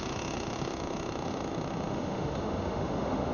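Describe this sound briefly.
Level crossing's classic electric warning bell ringing steadily.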